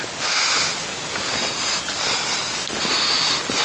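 A hiker breathing hard close to the microphone, out of breath from the uphill climb: one breath about half a second in and another near the end.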